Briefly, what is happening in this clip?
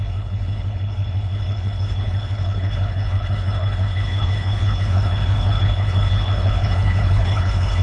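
Diesel locomotive engine (WDP4, EMD 710 two-stroke) running under a low, steady pulsing drone with a faint whine of steady tones above, growing steadily louder as the train pulls slowly into the station.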